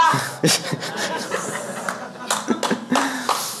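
Audience laughing in a hall, with scattered clapping. A man laughs close to the microphone at the start.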